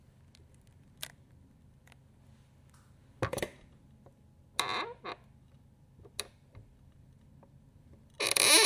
Sound effects > Objects / House appliances
Squeaky chair 2 - Dji-mic3
Subject : My squeaky office chair before applying some WD-40 (it fixed it a charm). Date YMD : 2025 October 21 Location : Indoor. Hardware : Dji-Mic3 internal recording. Weather : Processing : Trimmed and normalised in Audacity.
squeeky, grincing, mic3, metal, Dji-Mic3, chair, squeak, Omni, office-chair, Dji, squeaky